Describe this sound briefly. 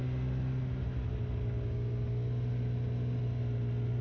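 Snowmobile engine running under way, heard from the rider's seat, at a steady pitch.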